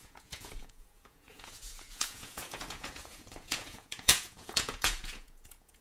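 Paper rustling and crinkling as a letter is unfolded and its contents handled, with scattered sharp snaps and taps from stiff paper and a card pouch; the loudest snap comes about four seconds in.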